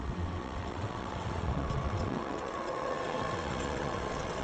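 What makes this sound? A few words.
truck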